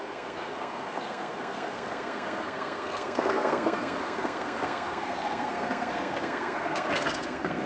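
Street traffic on a wet street: a vehicle rolling past, loudest about three and a half seconds in, with a few clicks and knocks about seven seconds in.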